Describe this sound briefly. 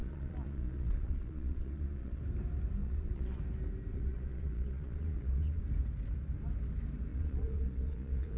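Interior running noise of an ES2G Lastochka electric train under way: a steady low rumble from the wheels and the carriage.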